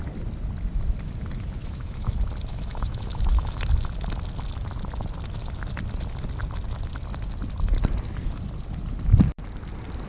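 A pot of thick stew bubbling over an alcohol stove: a steady rumble full of small, irregular pops and splutters, briefly broken off near the end.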